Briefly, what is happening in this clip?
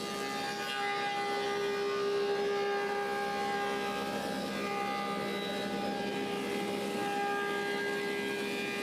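Woodmaster 725 thickness planer running.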